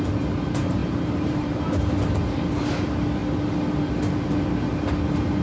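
Steady hum of commercial kitchen ventilation and equipment: a constant drone over a low rumble, with a few faint clicks and clatters.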